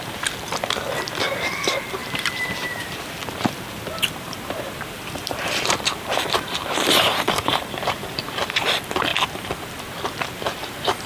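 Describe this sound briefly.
Close-miked eating sounds: chewing and wet lip-smacking on mouthfuls of chicken curry and rice.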